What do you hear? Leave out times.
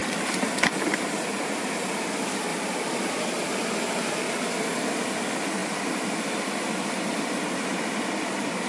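Stream water rushing steadily over and through a bamboo fish trap.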